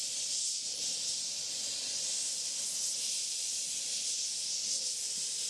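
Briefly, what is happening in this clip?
A 15-inch-gauge steam locomotive blowing off steam.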